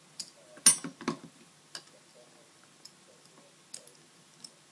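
Steel dimple pick tool going into the keyway of a Mul-T-Lock dimple padlock: a quick cluster of metallic clicks and scrapes about half a second in, then a few light, scattered ticks as the tool is worked in the lock.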